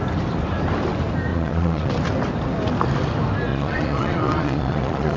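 Outdoor ambience by a river: a steady low rumble with wind on the microphone, and faint voices of people talking in the background.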